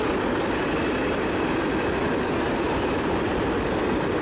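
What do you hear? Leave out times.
Freight train's tank cars and open hopper cars rolling past at a steady speed: a continuous, even rolling noise of steel wheels on the rails.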